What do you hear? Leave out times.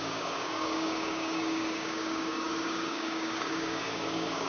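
Hoover Dial-A-Matic U6039 upright vacuum cleaner, a clean-air motor design, running continuously. Its hum holds steady over a rush of air.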